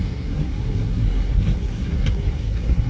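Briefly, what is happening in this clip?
Low, steady engine and road rumble heard inside the cabin of a small Toyota hatchback as it drives.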